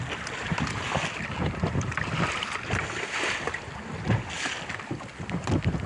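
Wind buffeting the microphone and sea water slapping against the hull of a small wooden fishing boat, with scattered short knocks.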